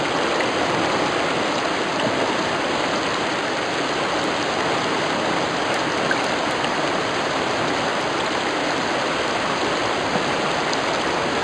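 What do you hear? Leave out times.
River flowing: a steady rush of running water.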